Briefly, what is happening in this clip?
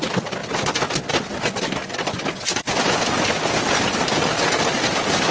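Steel parts handled on a steel welding table: scattered clanks, clinks and knocks.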